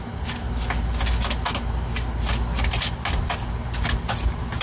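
Tarot cards being shuffled by hand: a run of irregular light card clicks and snaps, several a second, getting busier toward the end.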